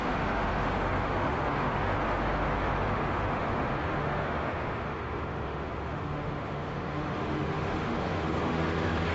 Wenhua Rd., West Dist., Chiayi City - Traffic sound
Next to the railway track, Traffic sound, bird sound, The train runs through
Zoom H2n MS+XY + Spatial audio